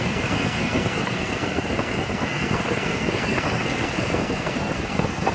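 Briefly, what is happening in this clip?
Golf cart driving along a road: a steady motor hum with road and wind noise.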